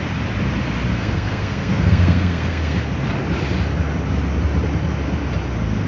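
Sea waves washing and breaking in the surf around a small boat, with wind rumbling on the microphone that swells a couple of times.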